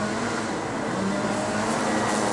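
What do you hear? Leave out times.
A pack of Rotax Micro Max cadet karts' 125cc two-stroke engines racing past, several engine notes overlapping and rising and falling in pitch.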